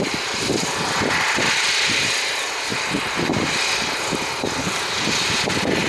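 A tractor running faintly in the distance, under irregular low buffeting and knocks on the microphone.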